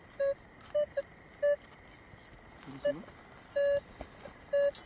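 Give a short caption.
Metal detector giving short beeps at one fixed pitch, a dozen or so at uneven intervals, as the search coil is swept over the dug hole: it is signalling a buried metal target.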